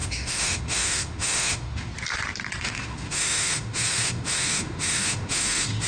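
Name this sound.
spray can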